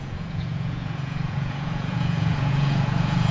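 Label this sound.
vehicle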